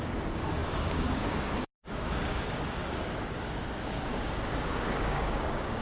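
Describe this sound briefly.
City street ambience: a steady hum of road traffic.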